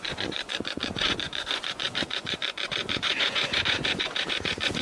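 Hacked-radio spirit box ("hack shack") sweeping continuously through radio stations: a fast, even chopping of static, about ten pulses a second.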